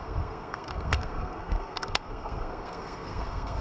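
Wind rumbling on the microphone, with a few sharp clicks from handling the plastic parts of a paintball loader and its 9-volt battery.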